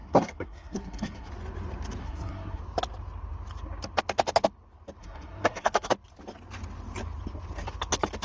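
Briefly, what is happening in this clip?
Claw hammer knocking on a wooden formwork board: scattered single blows and a few quick runs of rapid taps, over a steady low rumble.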